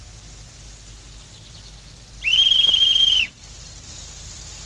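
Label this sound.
whistle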